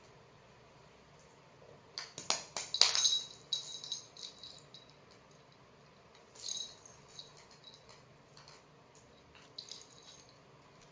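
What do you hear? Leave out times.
Small cat toys being batted and knocked about on a hard tiled floor: scattered clicks and rattles.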